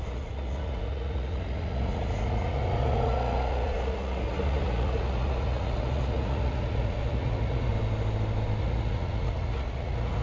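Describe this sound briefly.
Motorcycle engine under way, with a heavy steady rumble. The engine pitch rises several times as it accelerates and drops back at each gear change.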